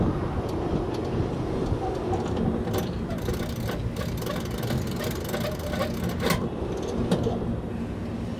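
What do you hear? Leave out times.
A diesel semi-truck engine idling steadily with a low hum. A few sharp clicks stand out over it.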